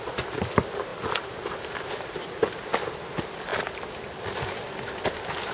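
Footsteps of several people walking on a dirt and rock trail: irregular, separate steps.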